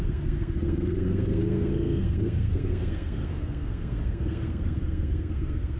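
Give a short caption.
Roadway traffic rumbling steadily.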